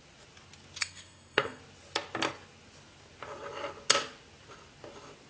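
A handful of short, sharp clicks and knocks with a brief rustle as pieces of fabric and a wooden embroidery hoop with a metal clasp are handled and set down on a wooden table. The loudest click comes about four seconds in.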